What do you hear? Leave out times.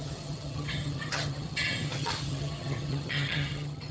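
Kitchen clatter: dishes and utensils knocking and clinking now and then, over a steady busy background with faint voices.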